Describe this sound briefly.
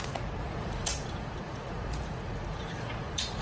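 Close-miked eating of a fried chicken wing: crisp bites and mouth smacks as meat is pulled off the bone, with a few sharp clicks scattered through.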